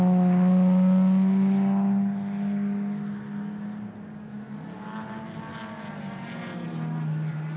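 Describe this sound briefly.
Race car engines at high revs as cars go by on a road course, the engine note rising and falling in pitch with shifts and passes.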